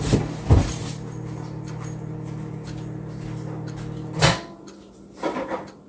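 A series of household knocks and thumps from things being handled and moved about. A steady electrical hum runs under them and cuts off with a loud knock about four seconds in. A few more sharp knocks follow.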